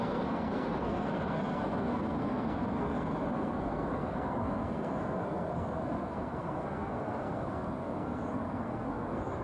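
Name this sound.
jet airliner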